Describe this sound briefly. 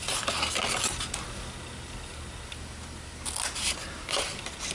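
Small craft scissors snipping through card stock: a scattering of short, sharp snips.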